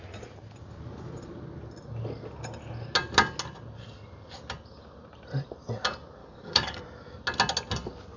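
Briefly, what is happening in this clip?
A wrench clinking against a stuck brake line fitting on a Corvette front brake caliper: irregular metallic clicks in short clusters as the seized fitting is worked loose.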